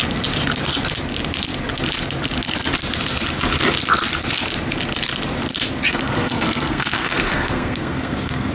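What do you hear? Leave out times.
A sheet of origami paper being folded and creased by hand: crinkling with many short, sharp crackles as the folds are pressed. A faint low hum lies under it.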